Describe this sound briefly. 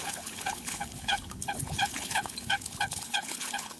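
Coots calling.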